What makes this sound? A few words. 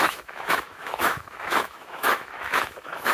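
footsteps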